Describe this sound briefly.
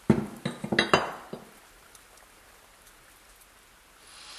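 Metal clinks and knocks of rusty model parts being handled on a workbench.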